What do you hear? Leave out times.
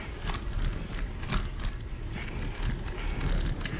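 Wind buffeting the mic of a GoPro on a moving bicycle, with road rumble from the tyres and a few small clicks and rattles from the bike over bumps.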